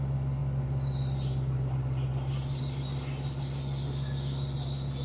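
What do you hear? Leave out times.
Engine running steadily at a low, even speed.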